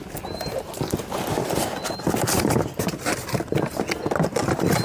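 Irregular knocks, clicks and rustling as the plastic parts and packaging of a cordless pressure washer are handled and unpacked, a few knocks a second, getting busier from about two seconds in.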